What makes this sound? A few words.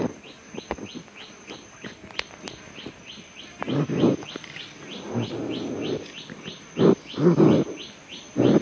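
chirping animal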